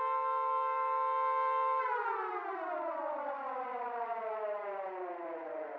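Civil defense siren sounding a steady chord, then about two seconds in it winds down, falling steadily in pitch and fading.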